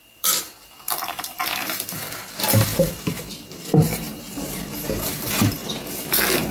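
Handling noise of a flexible metal shower hose moved about on a wooden board: irregular rustling, scraping and clicking, with one sharp knock about three and a half seconds in.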